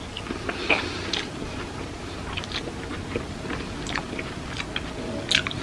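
A person chewing a bite of cherimoya (custard apple) flesh: faint, scattered wet mouth smacks and clicks, with a slightly louder one about half a second in.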